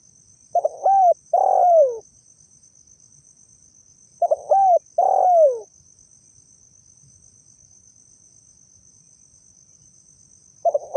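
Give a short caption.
Spotted dove (tekukur) calling.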